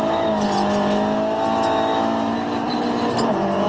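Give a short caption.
Ford Escort RS2000 rally car heard from inside the cabin, driven hard on a gravel stage.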